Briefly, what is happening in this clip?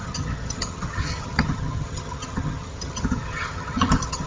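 Computer mouse and keyboard clicks, irregular and many, as a 3D modeling program is worked, with low desk thuds under them.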